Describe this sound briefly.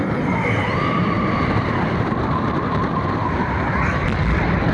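Zierer launch roller coaster train running along its steel track.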